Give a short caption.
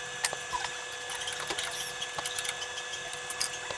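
Metal clicks and clinks from a socket wrench turning bolts on a trike's steel frame.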